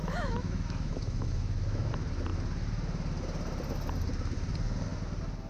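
Small boat's outboard motor running steadily while the longboat is under way on the river.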